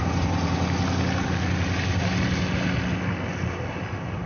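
Road traffic passing close by: a pickup truck pulling away over the crossing and a truck towing a flatbed trailer going by, engines running steadily with a rush of tyre noise that fades toward the end.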